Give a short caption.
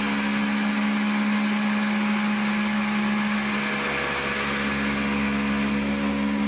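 CNC milling machine cutting a metal plate with an end mill under flood coolant.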